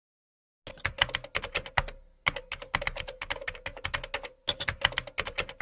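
Computer keyboard typing: quick, irregular runs of key clicks starting about half a second in, broken by two short pauses, over a faint steady hum.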